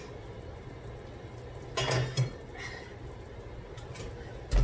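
Kitchenware being handled on a counter: a quick clatter of two or three clinks about two seconds in, then one heavy thump near the end, the loudest sound.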